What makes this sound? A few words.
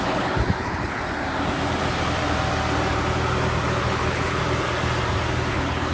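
machine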